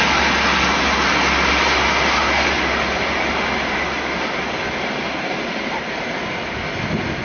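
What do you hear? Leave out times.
Howrah Rajdhani express of LHB coaches passing at speed.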